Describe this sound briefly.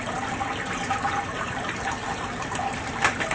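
Groundwater trickling and splashing steadily into a sump pit through small holes in the side of the pit liner, while the submersible sump pump runs and pumps the pit down. This is subsurface water draining in from under the basement floor.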